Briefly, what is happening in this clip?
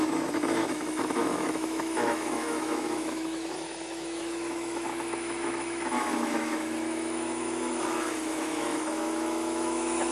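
Powersmart PS10 electric chipper-shredder running with a steady motor hum while it shreds branches fed into it, with irregular crackling and snapping from the wood being chewed up.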